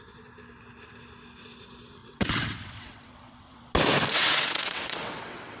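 Crackling artillery-shell firework: the lift charge fires the shell out of its mortar tube with a bang about two and a half seconds in. About a second and a half later the shell bursts with a louder bang, followed by a dense crackle that fades away over about two seconds.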